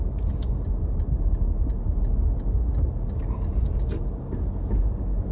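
Car driving slowly along a village road: a steady low rumble of engine and tyres, with a few faint clicks.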